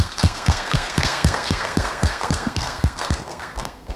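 Audience applauding: a few close hands clapping about four times a second over the clatter of many others, dying away near the end.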